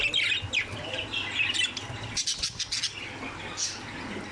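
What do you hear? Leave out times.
A flock of budgerigars in a breeding aviary chattering, warbling and chirping continuously, many birds at once; this is the breeding-room chatter that sets pet budgies into breeding condition.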